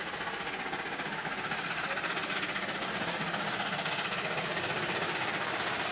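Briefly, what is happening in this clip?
NSW steam locomotive 3801, a streamlined C38 class 4-6-2 Pacific, running through at speed with rapid exhaust beats, its carriages rolling close behind.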